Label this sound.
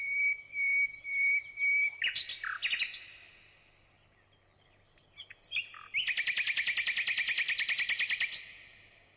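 nightingale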